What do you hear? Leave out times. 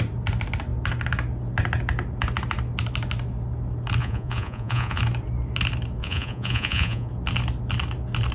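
Typing on a Neo65 65% mechanical keyboard with lubed Rebult Penyu switches, ABS keycaps and foam-dampened plate and case.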